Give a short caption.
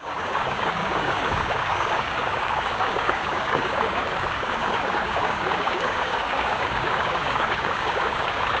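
Garden fountain splashing steadily, its jet of water falling back into the basin.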